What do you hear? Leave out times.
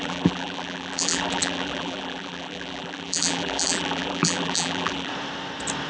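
Computer keyboard keys and mouse buttons clicking in irregular clusters, with a faint steady hum underneath.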